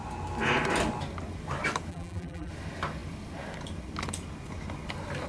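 Powered treatment chair tipping back, its motor giving a steady low hum, with scattered light clicks and a brief rustle about a second in from instruments and gauze being handled.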